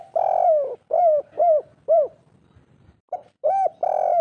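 Spotted dove cooing at close range: a short coo and a long drawn coo, then three short coos, the 'kuk 3' ending that bird keepers prize. After a pause of about a second the bird starts the next phrase with two short coos and another long coo.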